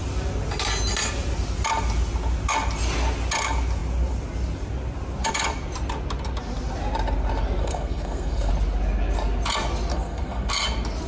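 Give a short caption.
Hand-lever diesel injector nozzle tester being pumped on a pump-line nozzle.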